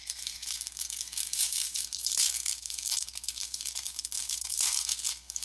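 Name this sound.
foil wrapper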